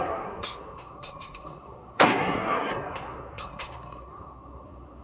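Palmetto State Armory Dagger compact 9mm pistol firing a single shot about two seconds in, with the echo of a shot fired just before dying away at the start. Light metallic clinks follow each shot as spent brass casings land.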